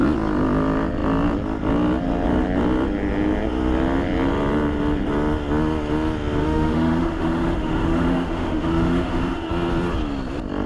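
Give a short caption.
Husqvarna FC 250 single-cylinder four-stroke dirt bike engine with an FMF exhaust, under way at speed.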